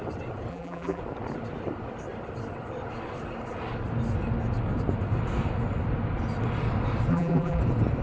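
Road and engine noise of a moving car, heard from inside the car. It is steady and gets louder about three and a half seconds in.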